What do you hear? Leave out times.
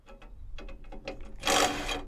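Cordless impact wrench hammering on the bolts of a moldboard plow's shares while a share is being changed.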